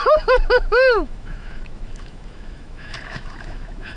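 A quick run of about five high squeals, each rising and falling in pitch, in the first second or so, then quieter water sloshing and splashing around someone wading in a pond.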